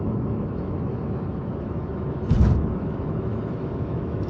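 Car engine and tyre noise heard inside the cabin while driving on a paved road: a steady low rumble, with one brief thump about two and a half seconds in.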